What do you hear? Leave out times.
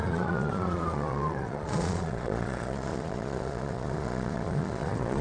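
Mercedes-Benz O405GN² articulated bus running, heard from inside: a steady low engine rumble.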